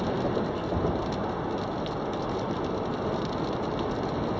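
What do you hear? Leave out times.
Steady rushing noise inside a car's cabin while driving on a rain-wet highway: rain on the car and tyres on the wet road.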